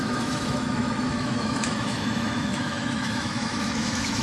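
A homemade gas-fired furnace for melting aluminium running with a steady, even noise and a low hum, with a few light clicks over it.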